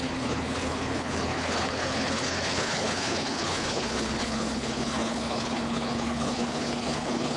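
Steady road, wind and engine noise heard inside the cab of a vehicle driving at highway speed, with a low steady drone. The drone's lowest pitch shifts slightly about three and a half seconds in.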